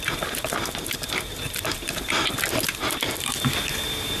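Small metal clicks and taps as a steel nut is turned down a bolt on a carbon-fibre plate by gloved fingers and an adjustable wrench is fitted to it; the clicks come irregularly and thin out about three and a half seconds in, when a faint steady high whine comes in.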